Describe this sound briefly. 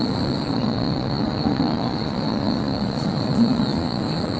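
Insects trilling steadily at a high pitch over a constant outdoor background hiss and rumble.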